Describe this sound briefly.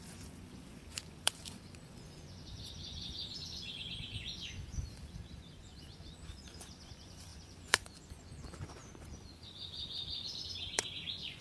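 Steps in wellington boots through sticky woodland mud and sticks, with a few sharp cracks underfoot.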